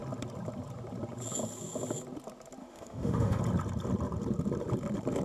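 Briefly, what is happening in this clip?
Scuba diver breathing through a regulator underwater.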